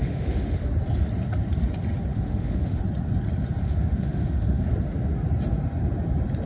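Footsteps splashing through shallow floodwater, a few short splashes, over a steady low rumble.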